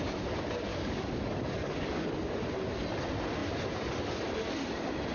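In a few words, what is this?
freight train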